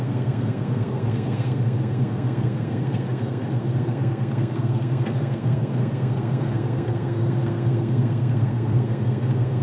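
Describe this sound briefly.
Steady low rumble of a car rolling down a road, heard from inside the cabin.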